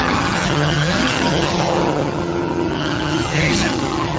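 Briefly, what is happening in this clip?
Car and sport motorcycle engines revving hard in a street chase, with tyre squeal, played backwards.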